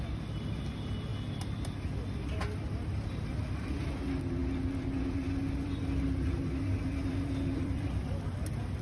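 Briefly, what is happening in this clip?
Steady low rumble of road traffic.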